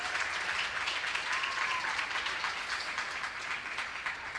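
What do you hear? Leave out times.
Small crowd applauding.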